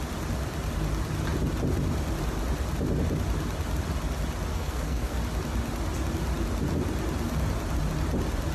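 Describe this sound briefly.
Low, steady background rumble with a few faint, soft thumps of bare feet stepping and shifting on a wooden floor.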